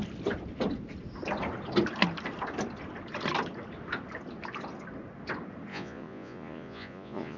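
Small waves lapping and slapping irregularly against the hull of a small aluminium boat drifting on choppy water, a few splashes a second, fewer towards the end.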